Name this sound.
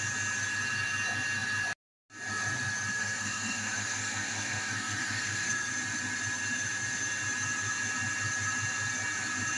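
lathe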